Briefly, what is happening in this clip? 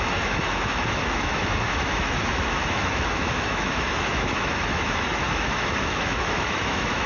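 Car driving on a wet, slushy, snow-covered road, heard from inside the cabin: a steady rumble of tyres and engine with road hiss.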